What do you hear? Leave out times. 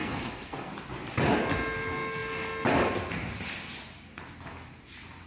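Kicks landing on padded taekwondo chest protectors.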